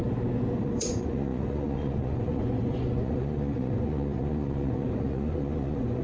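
Steady, even hum of a kitchen appliance motor or fan, holding a low pitch and a higher one. A faint tap comes just after the start, and a sharp, short clink about half a second in.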